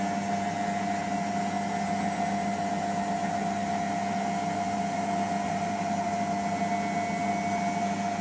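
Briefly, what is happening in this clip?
Beko WMP511 washing machine drum spinning at 300 rpm in the spin between rinses: a steady motor whine over the hum of the turning drum.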